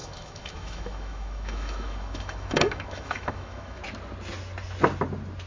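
Old wooden barn door being pushed open, with a knock about two and a half seconds in and another near the end, over a steady low hum.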